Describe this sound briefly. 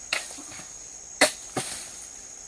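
Oil palm harvesting chisel (dodos) on a long pole jabbed into the tough base of a palm frond: a string of sharp chopping strikes at uneven intervals, about five in all.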